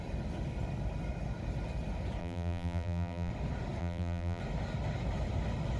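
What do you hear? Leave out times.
Freight train cars (covered hoppers and boxcars) rolling steadily past.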